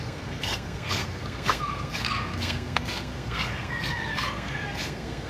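Aerosol spray-paint can being shaken, its mixing ball clacking inside about twice a second.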